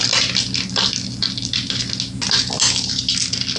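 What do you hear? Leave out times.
Wet, soapy hands rubbing and squeezing a bar of Irish Spring Moisture Blast soap to build a lather: irregular squelching, squishing and small wet clicks, with a steady low hum underneath.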